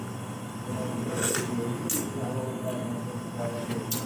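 A spoonful of broth being tasted: quiet eating sounds with two sharp clicks, about a second and a half and two seconds in.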